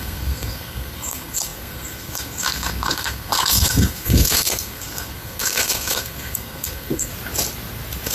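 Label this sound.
bird in leaves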